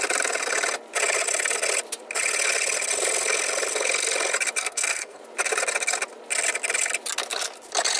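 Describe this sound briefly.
Round file rasping across a wooden knife handle, shaping it in repeated strokes with short breaks between them.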